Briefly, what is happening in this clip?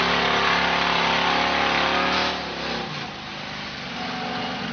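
V8 engines of lifted Chevy mud trucks running hard and loud.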